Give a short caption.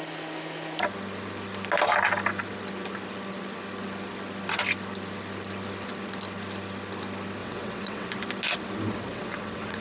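Small metallic clicks and taps as crimped wire terminals are handled and fitted onto the brass terminal block of an electric motor.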